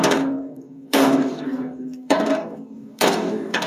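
Hammer blows at a steady pace, about five in all, roughly one a second, some doubled; each blow leaves a low ringing tone that fades before the next.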